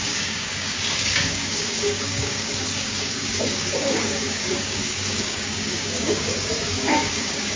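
Water running steadily from a tap, starting abruptly.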